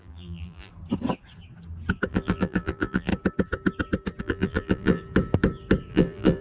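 Rapid clicking from a tool working a screw extractor (easy out) in a broken-off screw, about six clicks a second, slowing to about three a second and getting louder near the end, then cutting off suddenly.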